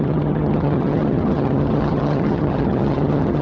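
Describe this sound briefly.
Steady, loud wind rush buffeting the microphone, with no distinct engine tone.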